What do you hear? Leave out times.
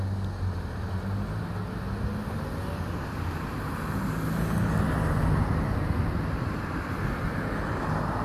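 Road traffic: cars passing in slow swells over the low hum of engines.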